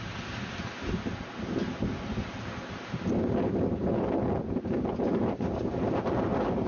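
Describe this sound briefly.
Bora wind gusting hard against the microphone.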